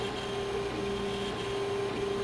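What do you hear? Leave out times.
3D printer running: stepper motors give a steady whine and the print head's cooling fans whir as the extruder lays plastic over metal washers inserted mid-print.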